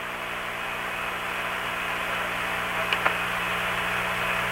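Steady hiss of an open air-to-ground radio channel from the Apollo 8 mission, with a low steady hum under it and a couple of faint clicks a little after three seconds in.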